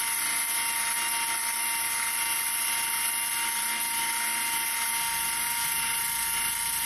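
Cordless rotary tool with an extension and an 80-grit sanding disc, running at a steady speed with a constant high whine while it sands paint off a panel.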